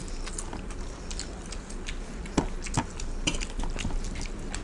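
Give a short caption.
Close-up eating sounds: crisp crunching bites of fried papad mixed with chewing, with sharp crunches scattered irregularly throughout.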